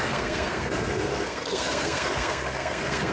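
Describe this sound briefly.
Ocean waves breaking on a beach.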